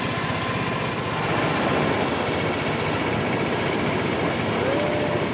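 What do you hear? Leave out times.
Engine of a wooden river boat running steadily under way, a loud continuous drone that does not change in level.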